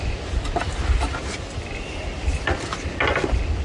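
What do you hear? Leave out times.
Light, scattered taps and clicks of a speed square and pencil being handled against a timber board, the sharpest two just before the square is lifted away.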